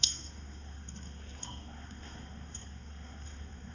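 Eating close to the microphone: two or three sharp crunchy clicks as food is bitten, then faint scattered crackles of chewing, over a steady low hum.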